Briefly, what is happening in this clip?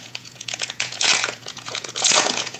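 Trading card pack wrapper crinkling and tearing as it is opened by hand.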